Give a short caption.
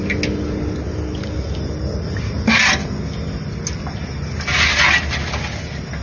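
A metal ladle stirring curry broth in a large metal wok, scraping against the pan in three short strokes, over a low steady hum.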